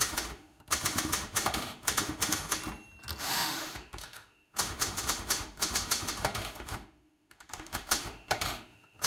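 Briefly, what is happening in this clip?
Zeta manual typewriter being typed on.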